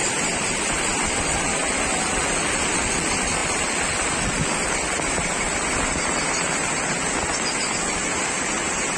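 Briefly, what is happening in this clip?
Muddy floodwater of a swollen river rushing steadily past, a continuous even noise.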